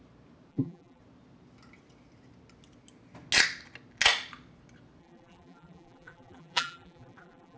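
Aluminium root beer can being opened by its pull tab: two loud sharp cracks with a brief hiss, less than a second apart, then a lighter click a little before the end. A dull knock comes about half a second in.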